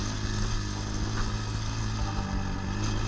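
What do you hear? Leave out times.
Templar 250 motorcycle engine running while riding.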